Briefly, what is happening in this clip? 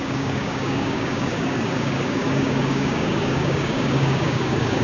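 A few sharp clicks as the walk-in cooler door latch opens.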